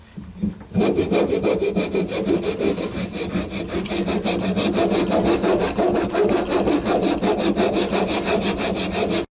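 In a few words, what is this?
rasp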